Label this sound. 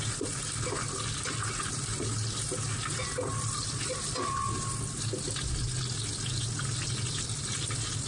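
frying food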